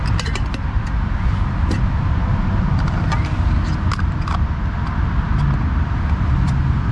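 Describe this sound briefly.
Steady low rumble of road traffic circling the roundabout, with scattered light clicks and knocks of camping cookware being handled.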